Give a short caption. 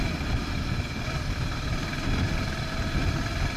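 Single-cylinder 650 dual-sport motorcycle engine running at a fairly steady speed on a sandy dirt track, heard from the bike itself, over a heavy low rumble of wind and track. A few sharp knocks come from bumps along the way.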